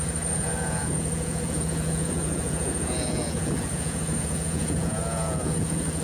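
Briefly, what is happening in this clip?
Fishing boat's engine running steadily under way, a loud low drone, with sea water sloshing and splashing across the deck.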